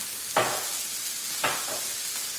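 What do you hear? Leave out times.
Smashed beef burger patties sizzling steadily on a hot griddle.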